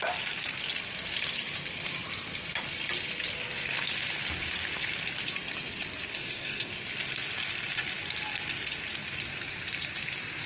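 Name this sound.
frying food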